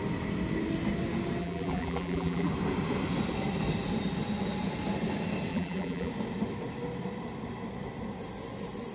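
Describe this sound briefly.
E464 electric locomotive hauling a regional train of coaches past and away.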